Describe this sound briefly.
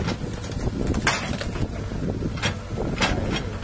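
Excavator diesel engine running steadily, with several short sharp noises of the machine working, and some wind on the microphone.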